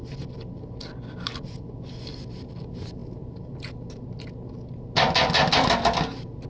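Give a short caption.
A person chewing and biting into a chicken wing: scattered soft crunches, tearing and mouth clicks.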